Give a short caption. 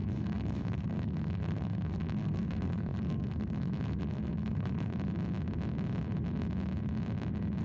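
Steady low rumble inside the cabin of a Boeing 737-800 rolling on the runway, the noise of its CFM56 engines and the airframe heard from a window seat over the wing.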